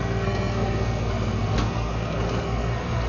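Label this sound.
tractor engine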